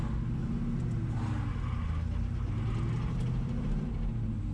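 1973 Camaro Z28's V8 with a lumpy cam running under way at low speed, heard from inside the cabin, its pitch rising and falling gently.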